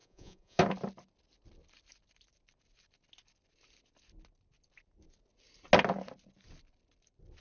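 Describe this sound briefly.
Gloved hands shelling sweet chestnuts from their spiny burrs.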